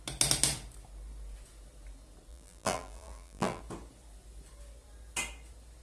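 Stainless steel cookware clinking and knocking: a spatula scraping and tapping the rim of a pot as purée is emptied into a saucepan, a quick cluster of knocks just under half a second in, then three single knocks spread over the next few seconds.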